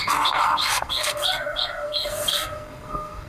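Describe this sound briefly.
Papery rustle of a page being turned in an old handwritten paper book.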